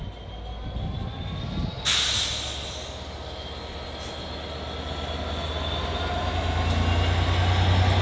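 Locomotive approaching running light, its low engine drone growing steadily louder, with a faint high whine. A short burst of hiss comes about two seconds in.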